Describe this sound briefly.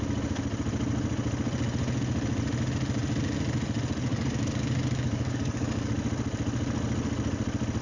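Off-road vehicle engines (a quad ATV and a side-by-side UTV) running steadily at low trail speed, with a deep, even hum.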